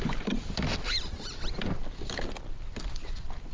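Spinning reel being cranked during a retrieve: a gear whir broken up by irregular clicks and knocks, with a low rumble under it.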